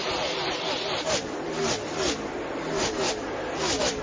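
NASCAR Cup stock cars' V8 engines at racing speed, car after car passing with their engine notes sliding down in pitch as each goes by. About a second in, the sound turns closer and sharper, with one loud pass after another.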